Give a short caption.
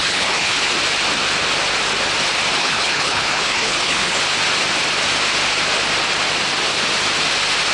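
A steady, even hiss with no distinct events.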